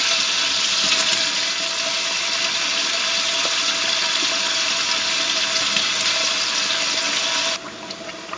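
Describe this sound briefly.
Hot oil sizzling steadily in a large aluminium degh as chunks of boneless meat go into the fried ginger-garlic paste and green chilies.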